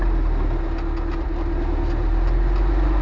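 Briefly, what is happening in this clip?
UAZ off-road vehicle's engine running at low speed as it crawls along a rutted dirt track: a steady drone with a higher whine that wavers in pitch.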